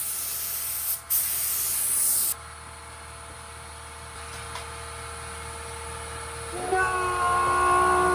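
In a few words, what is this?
spray gun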